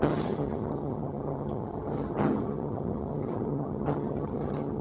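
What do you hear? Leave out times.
Sakamoto Cable funicular car running downhill on its rails, heard from inside the front cab.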